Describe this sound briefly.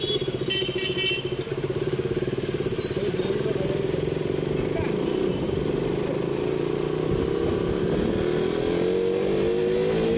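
Small motorbike engine running steadily under way, heard from on board.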